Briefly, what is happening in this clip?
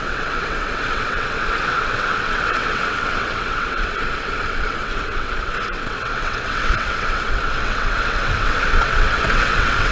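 Whitewater rapids rushing and churning around a kayak at close range, a steady noisy roar that swells and eases as the boat runs through the waves, with a few sharp splashes and knocks.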